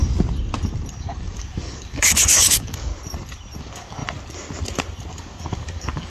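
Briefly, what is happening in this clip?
A loose horse's hoofbeats on a sand arena, dull and low, picking up to a canter.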